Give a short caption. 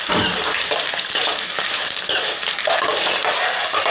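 Dried red chillies sizzling as they fry in oil in a kadai, with a steel ladle stirring them and making frequent short scrapes and clicks against the pan. The chillies are being fried until they change colour.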